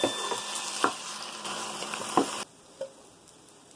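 Sliced mushrooms and bell peppers sizzling in a nonstick pan while a wooden spatula stirs them, with a few sharp scrapes and knocks. About two-thirds of the way through, the sizzle stops suddenly, followed by a single light click.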